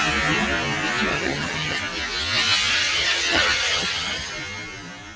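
Steady outdoor background hiss with no distinct events, fading out over the last two seconds.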